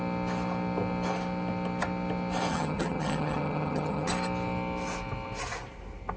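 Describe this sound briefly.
Old AA5 tube radio's speaker giving a faint, steady mains hum and buzz with scattered crackles while it is tuned without picking up a station.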